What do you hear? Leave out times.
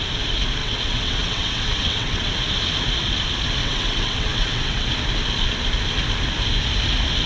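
Motorboat running steadily at speed across open water: an even engine drone mixed with the rush of water past the hull and wind buffeting the microphone.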